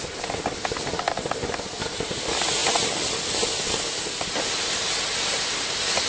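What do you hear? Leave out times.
Weco Laser ground firework fountains hissing as they spray sparks.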